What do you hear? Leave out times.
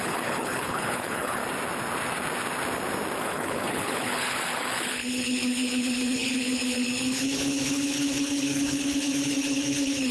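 TBS Discovery quadcopter's brushless motors and propellers, heard from the onboard camera.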